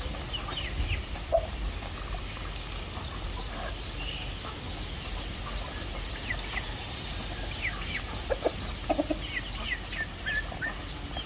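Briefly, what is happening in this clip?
Backyard chickens clucking, with scattered short calls from the flock.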